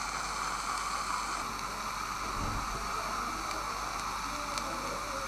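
Steady hiss of a dental saliva ejector's suction in the patient's mouth, with a faint hum under it and one soft low thud about midway.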